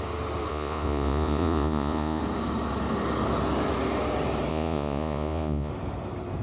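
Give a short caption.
Diesel engine of a Class 43 HST power car running as it passes close by, a loud, steady, deep drone.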